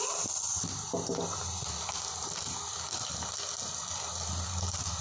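Cooked rice being tipped into a non-stick pan of frying vegetables: scattered light clicks and taps as it lands and is pushed about, over a soft steady sizzle.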